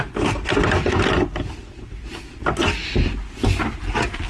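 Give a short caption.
Many irregular clicks, knocks and rubbing sounds of plastic and rubber as a Honda Civic's new fuel pump assembly, with its seal, is pressed and worked by hand into the fuel tank opening.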